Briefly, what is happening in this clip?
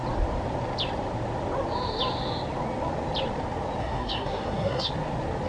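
Birds calling in spring woodland.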